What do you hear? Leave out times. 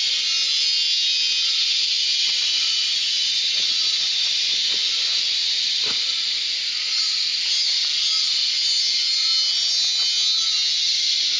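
Forest insects calling steadily, two high continuous tones.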